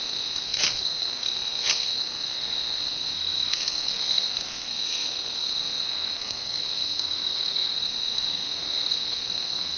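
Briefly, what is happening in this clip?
Crickets singing in a steady high-pitched chorus, with a few short sharp clicks over it.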